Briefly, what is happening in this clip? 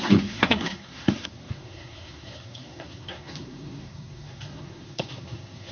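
Stiff paper template rustling and crinkling as it is handled and pressed into place.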